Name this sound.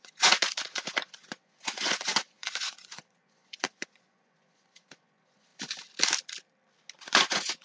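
bubble wrap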